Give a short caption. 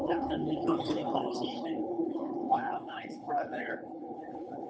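A NASCAR race broadcast playing from a television's speakers in a small room: commentators talking over the steady drone of the race cars' engines.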